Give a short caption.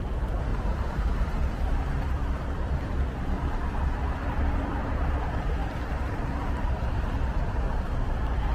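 Steady city ambience on a rainy day: a continuous low rumble of road traffic under an even hiss, with no distinct events.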